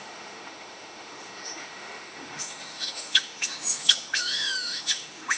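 Baby pig-tailed macaque screaming: a run of shrill, high calls beginning about halfway through, several of them falling sharply in pitch, with one longer wavering call among them.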